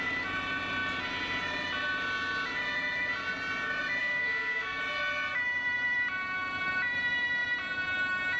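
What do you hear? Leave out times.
Two-tone German Martinshorn sirens on an approaching fire engine and crew van, growing louder as they near. Two horns at different pitches alternate their high and low notes out of step with each other, over the rumble of the vehicles' engines and tyres.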